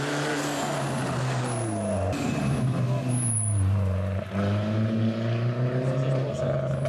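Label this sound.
rally car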